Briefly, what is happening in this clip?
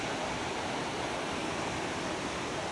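Waterfall cascading over rock into a pool: a steady, even rush of falling water with no break.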